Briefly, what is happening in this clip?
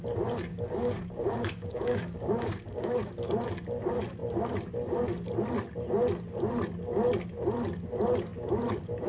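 Consul CWE13 top-loading washing machine agitating a duvet on its stain-removal cycle: water sloshing and churning with each short, even agitator stroke.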